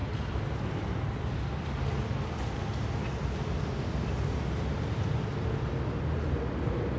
empty space under the S-Bahn tracks, Aporee workshop
radio aporee sound tracks workshop GPS positioning walk part 5, Alexanderplatz station
Berlin, Germany, 1 February 2010